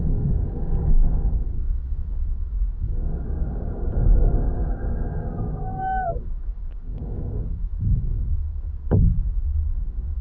Utena, Lithuania, breathing singing tree
Windy evening. Amazingly singing, moaning tree. A pair contact microphones.